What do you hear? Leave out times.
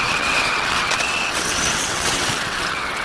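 Brushless electric motor and propeller of a Parkzone Radian RC glider, heard from its onboard camera: a steady high whine that wavers slightly in pitch, over constant rushing wind noise.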